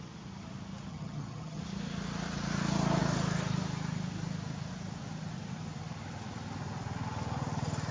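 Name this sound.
vehicle engine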